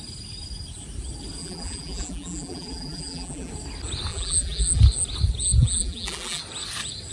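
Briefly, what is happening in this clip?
Outdoor insects calling: a high, steady trill broken into repeated stretches with short gaps.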